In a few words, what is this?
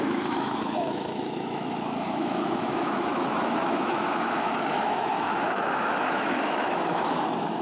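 engine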